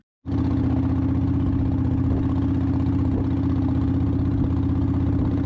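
A small wooden fishing boat's engine running steadily under way, loud and close, with an even, unchanging hum. It comes in abruptly about half a second in.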